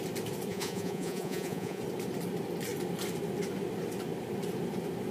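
Steady low room hum with scattered faint crackles and clicks, typical of a biscuit-bar wrapper being handled and opened.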